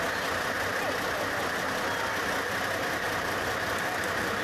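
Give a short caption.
Diesel locomotive CFL 1604, a 1955 NOHAB with a two-stroke V16 engine, running steadily as it slowly manoeuvres toward the listener.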